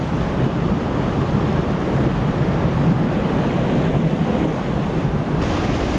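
A mountain stream rushing and splashing over boulders in a narrow rock gorge, a loud, steady flow of white water. The rush turns hissier near the end.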